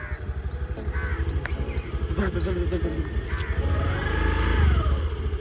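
Small scooter engine running with a steady low pulsing, while small birds chirp repeatedly over it.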